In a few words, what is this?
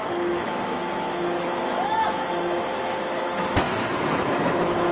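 forging hammer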